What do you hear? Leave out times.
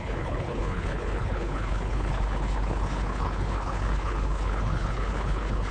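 Bizon Z056 combine harvester running steadily: a constant engine drone with a strong low rumble and machinery noise, unchanging in level.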